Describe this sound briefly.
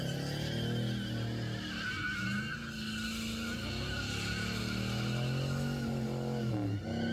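Classic pickup truck doing a burnout: the engine is held at high revs while the rear tyres squeal on the pavement.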